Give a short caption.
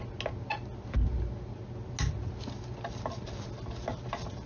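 Scattered small clicks and metallic taps from a screwdriver and hands working on the exposed metal mechanism of a Singer Featherweight 221 sewing machine.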